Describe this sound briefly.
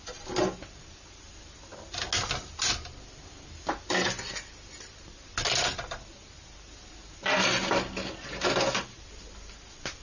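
Bare circuit boards being set down and stacked on a plastic kitchen scale.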